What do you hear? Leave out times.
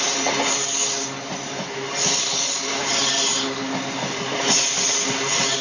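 InterCity 125 HST passing through the station.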